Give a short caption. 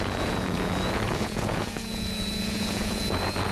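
3DR Solo quadcopter's motors and propellers running in flight: a steady low hum with a thin high whine above it, the pitch wavering slightly as the drone manoeuvres.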